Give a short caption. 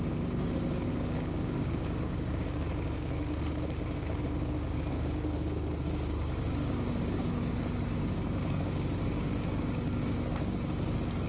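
Junior dragster's single-cylinder engine idling steadily, heard from on board the car, its pitch wavering a little up and down.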